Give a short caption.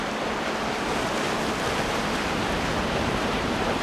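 Steady rush of wind on the microphone and waves washing.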